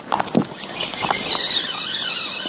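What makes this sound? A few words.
fishing reel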